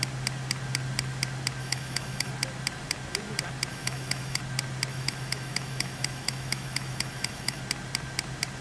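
Computer mouse button clicked over and over, about four sharp, even clicks a second, stopping near the end, over a steady low hum.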